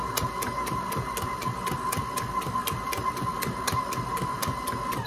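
Electric stand mixer running steadily at a raised speed, mixing thin chocolate cake batter: a steady motor whine with a regular rapid ticking. Near the end the motor winds down with a falling whine, and a high beep starts.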